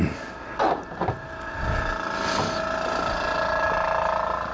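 Knocks of a turned wooden piece being picked up and handled on the tabletop: one louder knock at the start, then two lighter ones about half a second in. A steady hum runs underneath.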